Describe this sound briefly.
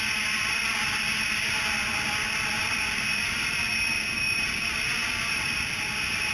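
Small multirotor drone's electric motors and propellers running with a steady whir and a constant hum, the drone hovering low while holding altitude on its barometer. The concrete car park makes it echo.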